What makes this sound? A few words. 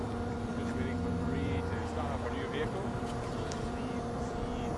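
mechanical hum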